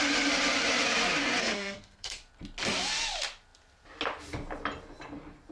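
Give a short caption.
Electric drill in a drill stand boring into a small wood block with an auger bit.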